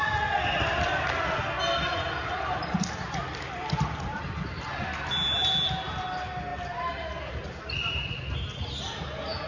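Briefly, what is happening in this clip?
Volleyball gym ambience in a large echoing hall: players' voices calling across the courts, with scattered thuds of volleyballs hitting the hardwood floor and hands.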